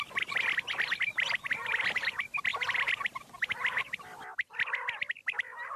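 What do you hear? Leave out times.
Common quail calling, a dense run of rapid, repeated calls with only brief gaps.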